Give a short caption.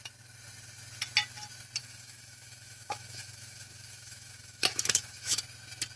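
Metal canning-jar lid being set and fitted onto a glass mason jar: a few faint taps.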